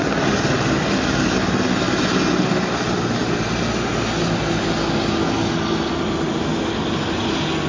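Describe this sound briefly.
Helicopter on the ground with its engine and main rotor running.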